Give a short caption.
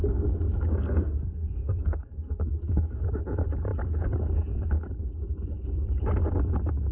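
Heavy wind rumble on a boom-mounted action camera's microphone while windsurfing at speed over chop, with water spray and the board slapping on waves throughout.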